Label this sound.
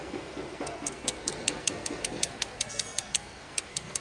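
spanner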